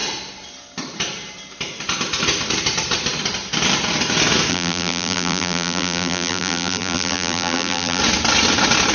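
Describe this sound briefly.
A peppercorn colour-sorting machine and its air compressor running: a steady mechanical din with a fine crackle of peppercorns pouring through the chutes.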